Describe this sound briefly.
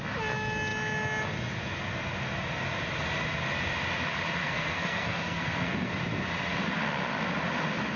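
Many motocross bike engines running hard together as a pack races over the dirt track, the engine note rising and falling with the throttle.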